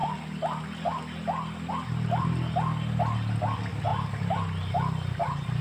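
White-breasted waterhen calling: one short note repeated steadily, about two and a half times a second, over a low steady drone that grows louder about two seconds in.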